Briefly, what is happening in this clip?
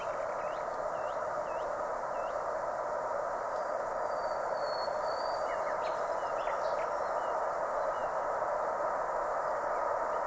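Distant freight train approaching, a steady hum that slowly grows louder, with small birds chirping now and then above it.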